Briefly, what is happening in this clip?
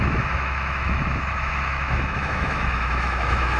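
Diesel engine of a John Deere tractor running steadily.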